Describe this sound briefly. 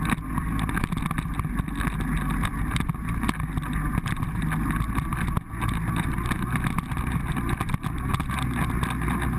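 Quad bike engine running steadily while being ridden over rough pasture, with a few brief knocks from the bumpy track.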